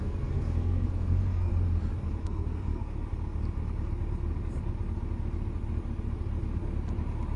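Motorcycle engine and road rumble while riding, a steady low drone that eases off about one and a half seconds in as the bike slows.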